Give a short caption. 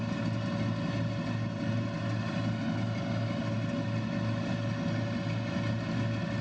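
Claas Dominator combine harvester, rebuilt for pumpkin threshing, running steadily while its auger unloads pumpkin seeds into a trailer, with the tractor's engine running alongside.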